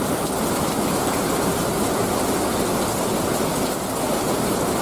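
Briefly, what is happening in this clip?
Heavy downpour: a steady hiss of rain falling and splashing on wet pavement.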